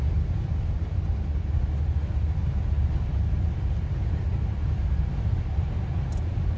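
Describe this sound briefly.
Steady low rumble of a moving vehicle heard from inside its cabin at motorway speed: road and engine noise, without change.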